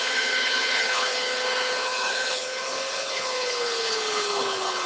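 Makita 1900B 3-inch electric hand planer running loud, its cutter head shaving a rough wood block at 1/32-inch depth: a steady high whine over the hiss of cutting. About three seconds in, the planer comes off the wood and the motor winds down, its whine falling steadily in pitch.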